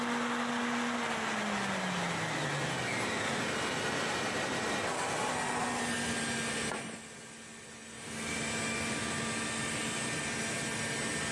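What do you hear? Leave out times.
CNC wood machining centre running a shaped router bit: a steady tone over a loud hiss.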